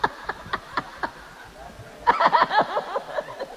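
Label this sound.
laughter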